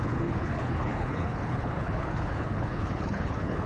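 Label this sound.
traffic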